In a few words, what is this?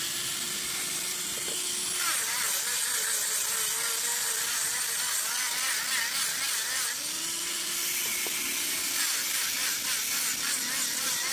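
angle grinder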